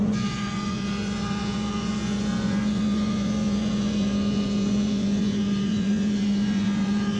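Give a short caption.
Woodmaster 725 planer with a helical cutterhead running with a steady hum.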